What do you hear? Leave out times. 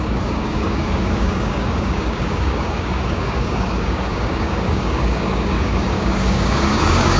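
City street traffic noise, with a double-decker bus passing close.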